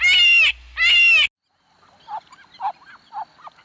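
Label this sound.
animal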